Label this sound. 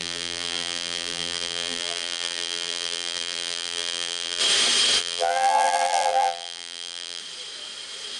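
steam locomotive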